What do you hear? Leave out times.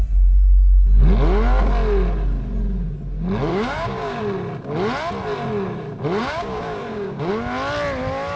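Sports car engine revved through a Borla exhaust: about four quick blips, each rising and falling in pitch.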